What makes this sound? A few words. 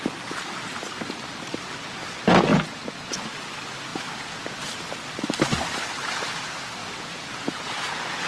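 river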